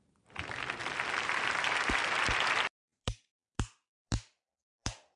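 A burst of applause that cuts off abruptly after a little over two seconds, followed by four sharp single hits spaced roughly half a second apart.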